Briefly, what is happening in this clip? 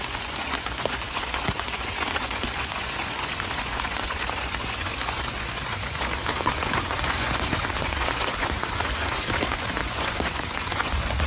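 Steady rain falling and pattering on surfaces, with single drops now and then ticking sharply above the wash.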